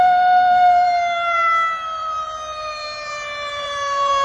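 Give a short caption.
Darley Model 2 tornado siren sounding a steady tone at full speed during a siren test.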